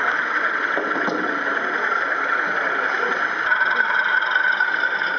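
Steady background din of a busy exhibition hall, with no distinct events apart from a faint click about three and a half seconds in.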